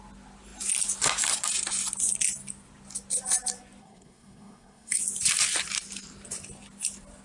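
Paper rustling and crinkling close to the microphone as a hand-held note is handled, in two spells, about a second in and again around five seconds in, with a short click near the end. A faint steady hum runs underneath.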